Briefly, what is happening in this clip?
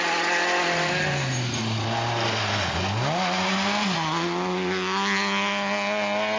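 Rally cars driven hard on a gravel stage, one after another: their engines rev up again and again and drop back at each gear change or lift, with gravel and tyre noise under them.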